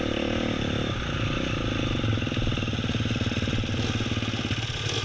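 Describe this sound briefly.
KTM enduro motorcycle engine running steadily.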